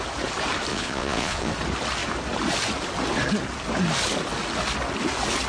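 Feet splashing as a person wades through a shallow river, over the steady rush of the flowing water and wind buffeting the microphone.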